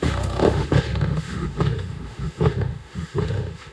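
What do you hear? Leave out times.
Lions growling in low, repeated rumbles while feeding on a buffalo carcass, with short clicks of chewing and tearing meat.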